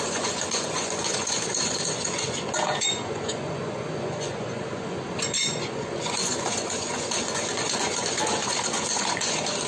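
Wire whisk stirring cake batter in a stainless steel bowl, scraping and clinking against the metal sides as flour is mixed in, with a few sharper clinks along the way.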